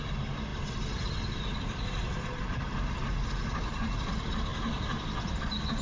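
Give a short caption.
BR Standard Class 9F 2-10-0 steam locomotive working in the distance: a low rumble with rapid exhaust pulsing, growing steadily louder. A few bird chirps sound over it.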